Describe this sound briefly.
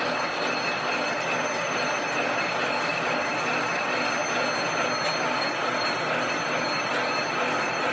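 Single-wire barbed wire making machine running steadily: a dense, rapid metallic clatter from the twisting head and winding spool, with a few thin, steady high-pitched whines over it.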